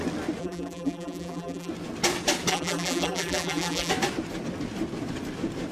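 Vintage stationary diesel engine running with a steady low rumble, and for about two seconds in the middle a sharp rhythmic clatter of about eight beats a second.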